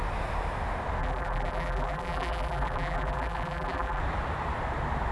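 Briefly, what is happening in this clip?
Steady outdoor background noise: a low, fluctuating rumble with a hiss over it, with no distinct events.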